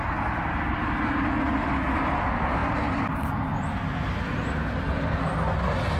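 Steady rush of road traffic passing on the road, swelling a little near the end, with a faint click about halfway through.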